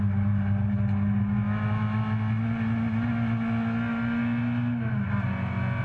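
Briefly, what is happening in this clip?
Race-prepared Citroën C2 GT's engine, with Newman cams, heard from inside the cabin at high revs under load.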